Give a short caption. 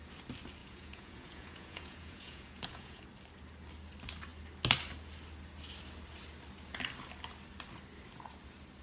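Wet banana bread batter being stirred with a plastic spatula in a plastic mixing bowl.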